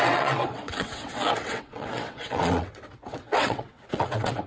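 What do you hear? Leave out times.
Paper plates rustling and rubbing against each other as they are handled and clipped together with paper clips, in irregular bursts with a few sharp clicks.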